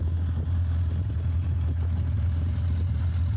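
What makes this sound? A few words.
motorcycle engine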